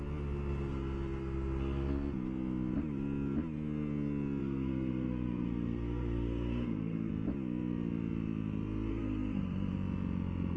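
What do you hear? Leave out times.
Sportbike engine under hard acceleration.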